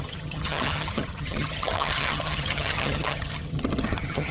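Water splashing and sloshing at a kayak's side as a hooked tautog is brought alongside and scooped into a landing net, with scattered small knocks and clicks.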